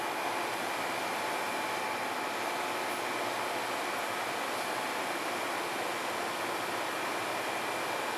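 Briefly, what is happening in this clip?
MTR M-Train interior.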